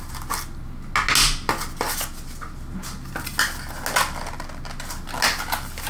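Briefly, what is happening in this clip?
Utility knife slicing open a sealed cardboard trading-card box.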